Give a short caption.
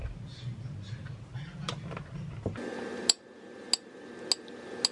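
A plastic wrapper rustling with clicks.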